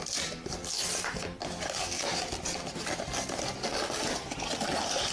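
Cardboard blind box being opened by hand: a string of crackles, scrapes and rustles as the flaps are pulled open and the packaging inside is handled.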